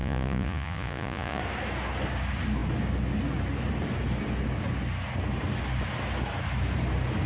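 Niagara Falls' plunging water making a loud, steady roar, heaviest in the low end.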